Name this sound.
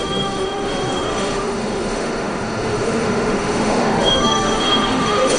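chime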